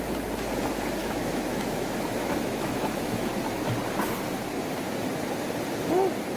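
Fast river current rushing and churning around a swimmer, splashing close to the microphone.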